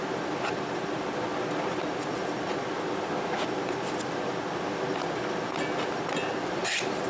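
Fingers pressing and rubbing a new foam surround onto a loudspeaker cone's glued edge: faint handling noise with a few small clicks, a short rustle about six and a half seconds in, and louder rubbing starting near the end.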